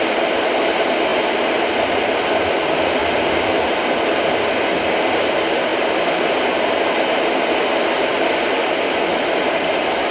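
Steady road noise of a car driving on a wet highway, heard from inside the cabin: tyres on wet pavement under a low engine drone, at an even level throughout.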